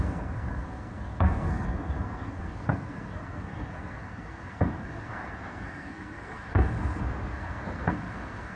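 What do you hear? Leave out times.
Aerial firework shells bursting in a salute.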